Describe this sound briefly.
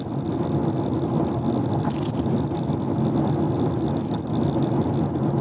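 Steady road and engine noise of a car driving at speed, with a faint high whine.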